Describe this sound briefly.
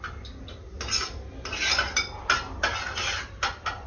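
Metal spoon clinking and scraping against a small steel bowl while stirring desi ghee as it melts over the stove.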